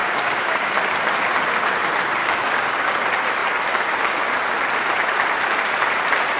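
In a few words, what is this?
applause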